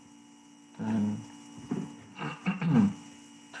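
Steady electrical mains hum in the recording, with a few short vocal sounds from a man breaking in over it. The last of these, near the end, is the word "and".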